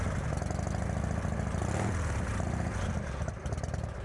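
S&S shovelhead V-twin on a Titan bobber running cold just after being fired up, with its S&S carb. It runs hard and full for about three seconds, then eases back to a slower, evenly pulsing idle.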